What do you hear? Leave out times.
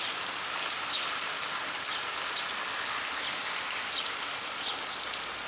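Steady rain falling, with many small drop ticks scattered throughout.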